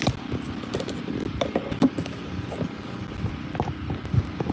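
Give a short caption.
Handling noise from a handheld phone being carried and moved about: a steady low rushing noise with scattered knocks and clicks.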